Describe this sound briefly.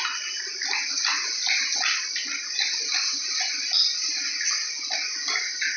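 Indian mastiff (Bully Kutta) eating moistened meat-and-kibble from a steel plate: irregular wet slurping and chewing.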